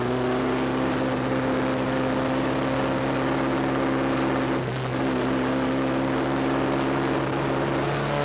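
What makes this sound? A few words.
race truck engine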